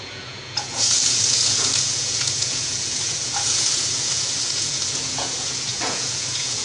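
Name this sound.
frying onion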